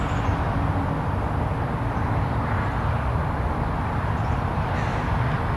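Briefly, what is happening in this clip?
Steady hum of distant city traffic heard through the trees.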